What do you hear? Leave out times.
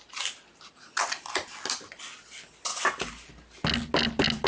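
Craft stamping with an ink pad and stamp on a tabletop: scattered sharp taps and clicks.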